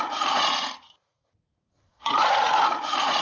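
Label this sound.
lion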